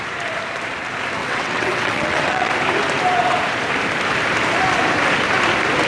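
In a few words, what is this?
applause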